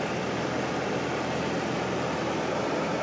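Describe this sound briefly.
Steady drone of a Pitts aerobatic biplane's piston engine and propeller in flight, mixed with rushing wind noise, heard from the cockpit.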